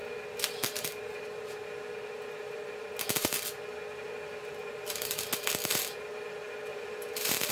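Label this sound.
welder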